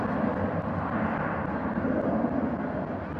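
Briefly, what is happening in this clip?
Airbus A321-131 jet airliner's twin IAE V2500 turbofan engines running at takeoff power during the takeoff roll.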